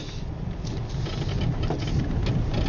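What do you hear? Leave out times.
A car driving along a rough dirt track, heard from inside the cabin: a low rumble of engine and tyres that grows steadily louder.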